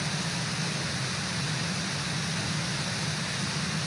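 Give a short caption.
Waterfall rushing steadily, with the river's whitewater making an even noise throughout.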